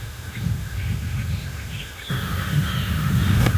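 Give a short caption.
Outdoor wildlife ambience with birds calling.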